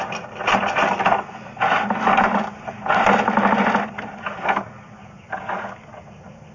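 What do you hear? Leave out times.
Sewer inspection camera and its push cable being shoved into a cast-iron drain line in strokes, rattling and scraping in about five bursts over a steady low hum.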